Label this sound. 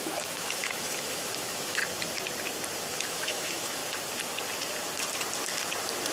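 cat eating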